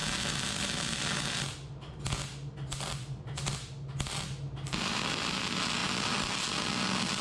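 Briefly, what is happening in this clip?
Wire-feed welder arc crackling and sizzling as beads are run on a long steel beam.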